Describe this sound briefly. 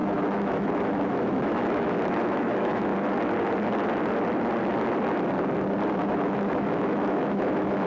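Steady, unchanging drone of four-engined piston bombers' engines in flight, a close-packed hum with no pauses.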